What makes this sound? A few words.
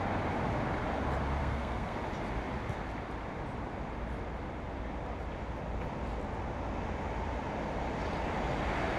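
background noise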